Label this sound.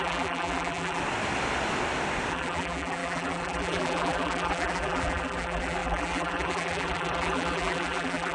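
waves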